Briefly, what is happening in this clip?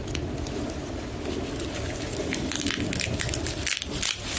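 Wood fire crackling in a small folding wood stove.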